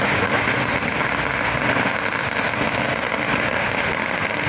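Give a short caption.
Motors of small canal boats running steadily as the boats approach, a continuous loud engine noise with a low hum underneath.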